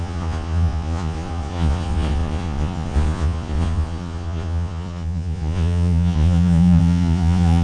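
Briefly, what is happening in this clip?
The V8 engine of a Ford E-series motorhome running, heard from inside the cab with road noise.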